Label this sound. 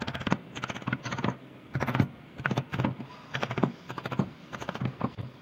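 mallet and chisel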